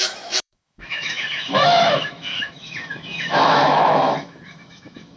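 A flock of flamingos calling, cut off abruptly after about a second. Then small birds chirping, with two louder rushing bursts of under a second each.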